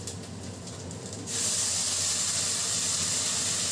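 Water poured into a hot pot of ghee-fried onions and masala, hissing and sizzling. The hiss starts suddenly about a second in and stays loud and steady, after a couple of light clinks of steel vessels.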